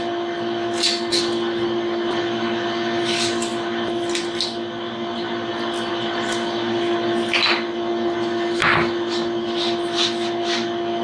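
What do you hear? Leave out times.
Steady hum of a workshop dust extractor running.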